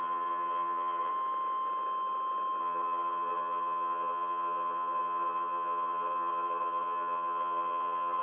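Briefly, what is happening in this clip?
NOAA Weather Radio warning alarm tone.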